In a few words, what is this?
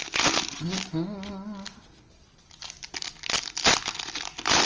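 card pack wrapper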